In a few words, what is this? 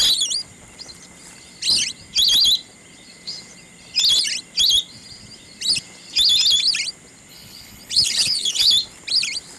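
whistling duck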